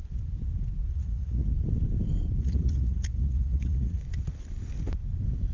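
Wind buffeting the microphone: a loud, uneven low rumble throughout, with a few faint clicks on top.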